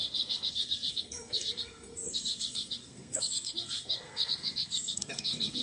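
Insect chirping: a high, fast pulsed trill repeated in short bursts, with a few brief higher chirps in between.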